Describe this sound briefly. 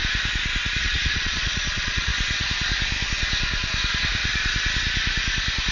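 Vacuum cleaner sucking air through its hose and floor wand over a wood floor.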